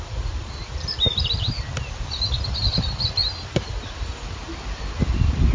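Wind rumbling on the microphone, with a small bird twittering in two short bursts in the middle. Two faint sharp ticks come near the middle.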